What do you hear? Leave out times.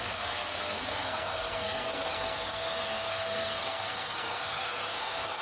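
Two 1500 W vacuum motors on a backpack run continuously, making a loud steady whine with rushing air as they pull air out of the hand-held suction pads. The whine's pitch shifts slightly a few times.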